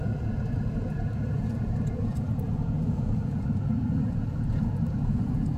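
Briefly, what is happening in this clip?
Steady low road and engine rumble heard from inside a car's cabin as it drives slowly.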